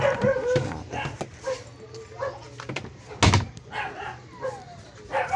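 A dog barking repeatedly in short yaps, with a single sharp knock about three seconds in.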